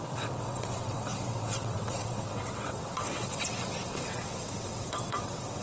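Scrambled eggs and green peppers frying faintly in a skillet over campfire coals as they are stirred, with a few light clicks, two close together near the end.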